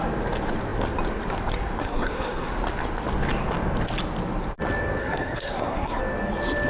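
Close-miked chewing of a soft dumpling dipped in sauce: wet mouth sounds with many small irregular clicks.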